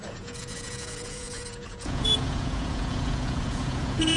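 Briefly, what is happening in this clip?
A faint steady hum.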